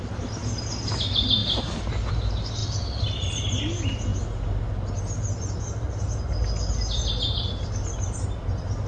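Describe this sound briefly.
Outdoor ambience.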